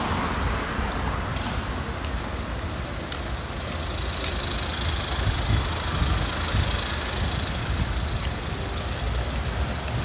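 Night-time city street traffic: car engines and road noise from nearby vehicles over a steady low rumble.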